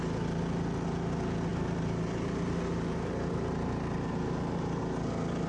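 Riding lawn mower engine running at a steady speed as the mower drives across the lawn.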